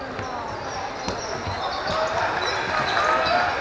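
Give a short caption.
Basketball being dribbled on a hardwood gym floor.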